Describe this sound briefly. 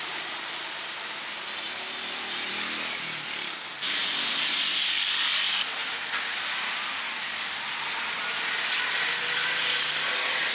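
Skewered stuffed frogs and chicken sizzling over a charcoal grill, a steady hiss, with street traffic behind it. The sound changes abruptly several times.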